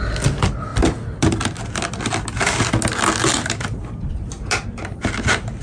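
Plastic and foil packaging crinkling and crackling as it is handled: irregular sharp crackles and clicks, busiest a little past the middle.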